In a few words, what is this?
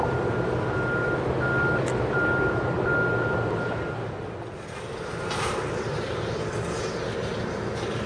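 reversing alarm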